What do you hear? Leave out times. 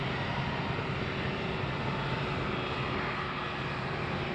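Boeing 747 freighter's four jet engines running at low thrust as it taxis onto the runway: a steady, loud engine noise with whining tones that slowly shift in pitch.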